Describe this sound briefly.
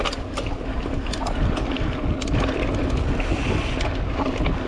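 Mountain bike being ridden fast over a rough dirt trail: wind buffeting the on-bike microphone over a steady rumble of tyres on the ground, with many short knocks and rattles from the bike over bumps.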